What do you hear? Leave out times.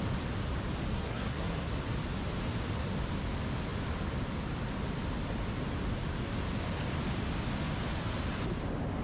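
Steady, loud rush of Niagara Falls' falling water, mixed with wind on the microphone.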